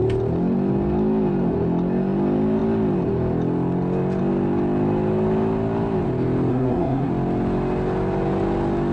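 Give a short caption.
Audi RS3's 2.5 TFSI five-cylinder engine under full throttle in a launch-control start from standstill, heard inside the cabin. The pitch climbs through four quick dual-clutch upshifts, each a short dip.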